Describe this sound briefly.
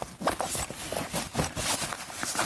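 Fabric camera bag being handled and zipped: rustling and a zipper pulled along a pouch, with scattered knocks of gear against the bag.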